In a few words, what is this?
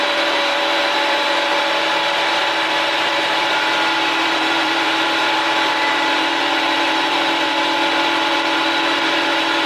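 planer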